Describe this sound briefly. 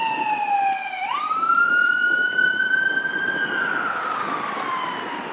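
Ambulance siren on wail, passing close by and pulling away.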